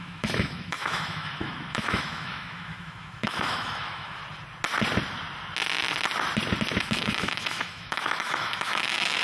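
Vulcan Fireworks' Knockout Punch multi-shot aerial firework going off. Single sharp bangs of shots and bursts come about a second apart, then from about five seconds in there are two long spells of dense crackling and popping, which die away near the end.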